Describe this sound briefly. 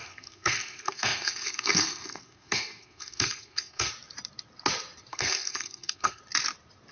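Machete chopping and prying into a dead, fibrous palm stump: irregular sharp chops with stretches of tearing and scraping as the soft rotten fibres are cut and pulled apart.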